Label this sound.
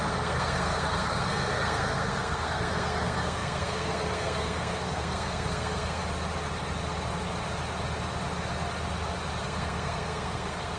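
tractor engine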